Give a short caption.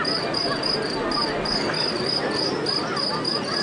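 Crickets trilling in a continuous, fast-pulsing high chirr.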